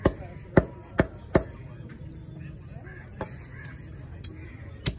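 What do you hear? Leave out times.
Heavy knife chopping raw chicken into bony pieces on a wooden chopping block.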